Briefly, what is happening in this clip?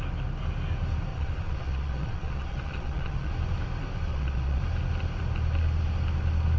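Cessna 172's piston engine and propeller droning steadily, heard from inside the cabin.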